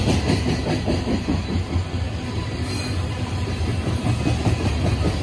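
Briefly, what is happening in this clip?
Loaded CSX coal train's hopper cars rolling past at close range: a loud, steady rumble with the clickety-clack of wheels over the rail joints.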